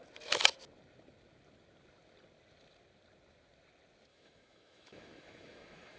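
A sharp knock about half a second in, then a faint hiss. From about five seconds the rush of water along a sailboat's hull, with wind, grows slightly louder.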